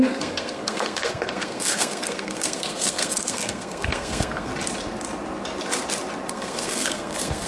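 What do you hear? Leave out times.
Irregular clicks, knocks and rustling as wet macaws climb about and settle on a wooden tree perch.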